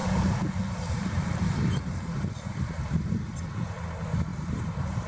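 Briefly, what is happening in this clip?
Heavy earthmoving machinery's diesel engine running steadily, a low, even rumble.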